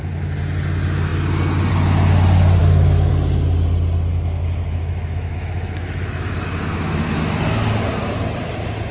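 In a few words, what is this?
bus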